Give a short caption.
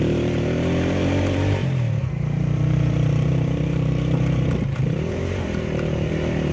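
Vehicle engine running on the move.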